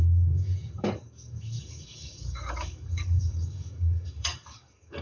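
Metal hand tools and fittings clinking and tapping: a few sharp clicks spread over several seconds, over a steady low hum.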